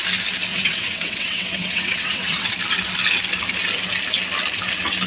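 Oil sizzling and crackling steadily around tofu-and-egg fritters shallow-frying in a pan, the patties still bubbling and not yet crispy. A low steady hum runs underneath.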